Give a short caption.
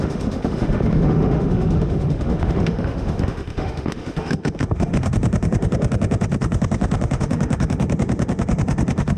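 Paintball marker firing.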